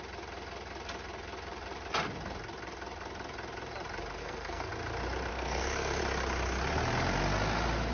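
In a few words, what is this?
tractor engine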